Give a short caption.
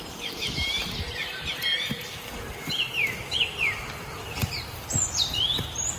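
A narrow metal hand digging tool stabbing and scraping into loose forest soil in repeated short strokes.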